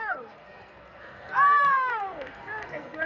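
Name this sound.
cheering crowd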